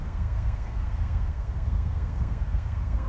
Sheep dog trials ... open lavaliers clipped to sandwich box ... background noises a plenty ... and plenty of comeby and stop there ...